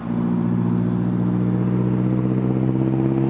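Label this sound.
bus engine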